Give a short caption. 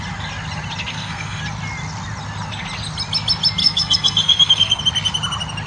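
Early-morning chorus of several wild bird species.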